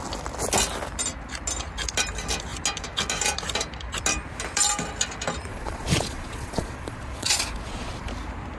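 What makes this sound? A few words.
campfire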